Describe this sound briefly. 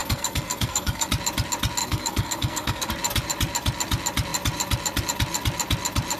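Fairbanks-Morse Z 1½ hp single-cylinder hit-and-miss stationary engine running on its first run, with a fast, even clatter of clicks.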